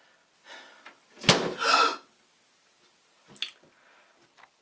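Mirrored bathroom cabinet door shut with a sharp knock, followed at once by a short, sharp gasp. A couple of lighter clicks come a couple of seconds later.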